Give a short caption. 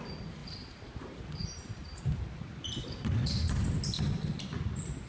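Basketball bouncing on a wooden gym floor, several hits at uneven intervals, with sneakers squeaking briefly on the court in between.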